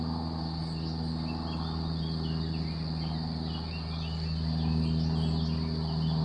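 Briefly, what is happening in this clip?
Steady, high-pitched trill of an insect singing without a break, with faint bird chirps and a low, wavering hum underneath.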